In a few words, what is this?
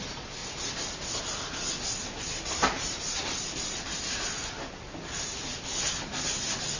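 polishing pad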